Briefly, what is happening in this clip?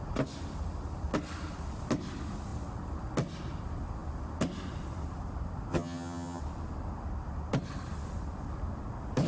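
Absolute Fireworks 'Festival' 81-shot firework cake firing.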